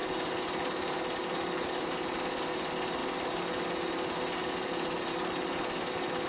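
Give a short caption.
Film projector running, a steady mechanical whir and clatter with an even hiss.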